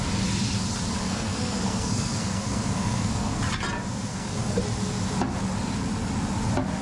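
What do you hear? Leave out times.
Burger patties sizzling on a flat-top steel griddle while a metal spatula and grill scraper scrape across the steel.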